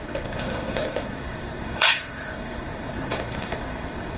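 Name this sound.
go stones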